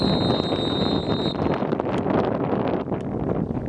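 A referee's whistle blown in one steady blast for about the first second and a half, over a steady rush of wind on the microphone.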